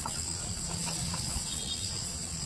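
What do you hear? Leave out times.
Forest insects chirping in a steady high trill that pulses in short runs now and then.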